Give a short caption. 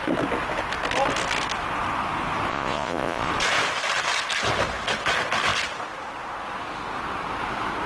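A tall section of an old oak trunk cracking and crashing to the ground.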